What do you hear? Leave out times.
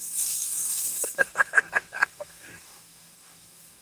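Garden hose jet spraying and splattering against a Rottweiler–Mastiff mix as she bites at it, in two long stretches with a quieter gap between, when the stream falls on the grass instead.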